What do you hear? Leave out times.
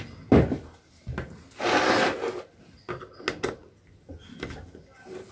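Irregular plastic clicks, taps and scrapes as an electric blanket's hand controller is handled and a screwdriver works at its plastic casing to open it.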